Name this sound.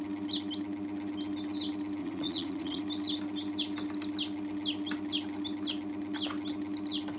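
chick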